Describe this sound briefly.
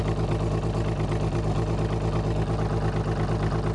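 Outboard motor idling steadily while being flushed through flushing muffs, with a salt-removing solution drawn through its cooling system.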